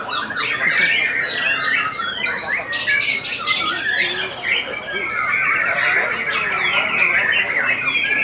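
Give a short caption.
White-rumped shamas (murai batu) in contest cages singing without pause: a dense, fast jumble of whistles, chirps and harsh notes from more than one bird at once.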